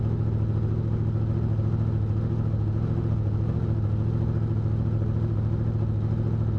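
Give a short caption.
Drag racing car's engine idling steadily, heard from inside the cockpit.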